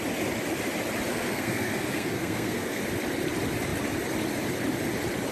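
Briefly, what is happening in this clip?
The River Greta in flood after heavy rain, a steady rush of fast brown water over rapids, with wind on the microphone.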